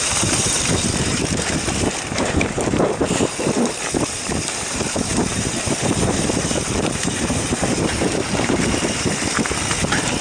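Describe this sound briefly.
Mountain bike ridden on a dirt singletrack: tyres rolling over dirt and the bike rattling over bumps, with wind noise on the microphone.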